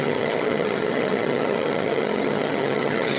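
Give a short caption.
Steady, even background hiss and hum with a faint high tone: room noise, with no distinct events.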